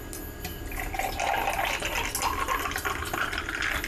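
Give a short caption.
Cola poured from a plastic bottle into a glass mug over ice cubes, the fill rising steadily in pitch as the mug fills.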